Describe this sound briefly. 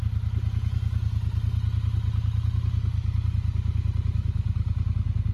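2019 Triumph Bonneville Speedmaster's 1200 cc parallel-twin engine idling steadily through its chrome exhausts.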